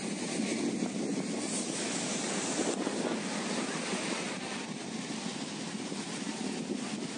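Steady wind blowing on the phone's microphone, mixed with the wash of surf and the faint murmur of a beach crowd.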